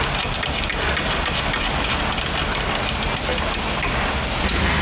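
Lock nut being spun by hand onto a threaded bolt through the roller fairlead's mounting plate: light, irregular metallic clicks and ticks.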